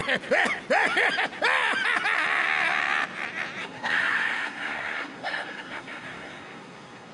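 A man's hearty laughter: a quick run of short "ha" bursts, then a long drawn-out laugh that slowly fades away.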